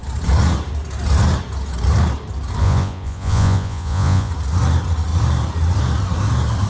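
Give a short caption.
Grave Digger monster truck's engine running loudly.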